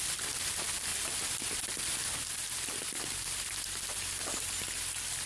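Steady rain falling, with scattered single drops ticking through the even hiss.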